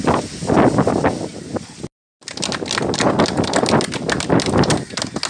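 Several people's voices calling out, then after a brief gap about two seconds in, a small group clapping hands.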